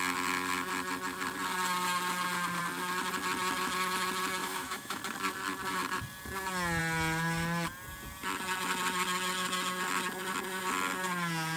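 Handheld rotary tool with a fine engraving bit running at high speed, engraving scale texture into Apoxie Sculpt epoxy clay; a steady, high whine. Its pitch drops for about a second and a half after the middle and again near the end.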